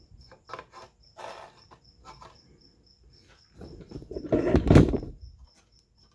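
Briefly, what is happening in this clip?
Plastic model truck cab bodies being handled and turned over on a cutting mat: scattered light clicks and taps.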